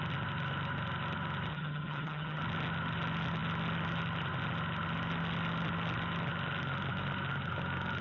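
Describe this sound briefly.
Vehicle engine running steadily on the move, with road noise.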